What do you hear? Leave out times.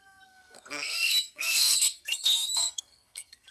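A male piglet screaming in distress while it is held down and castrated with a blade. Short, high squeals come in quick succession.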